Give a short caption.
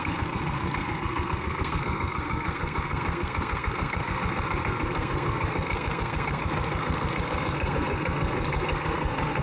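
Two-wheel walking tractor's single-cylinder diesel engine running steadily with a rapid, even chugging beat while its rotary tiller churns the soil.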